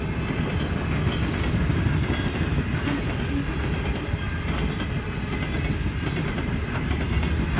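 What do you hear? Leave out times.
BNSF ballast train rolling past close by.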